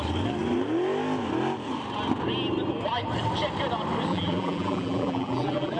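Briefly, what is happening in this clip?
Several V8 dirt-track race cars running together, their engines revving and easing off as they go through the turns. The pitch repeatedly rises and falls as cars pass by.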